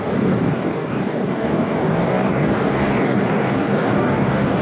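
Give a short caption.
Suzuki Burgman 650 maxi-scooter being ridden: its parallel-twin engine runs under a steady rush of wind and road noise.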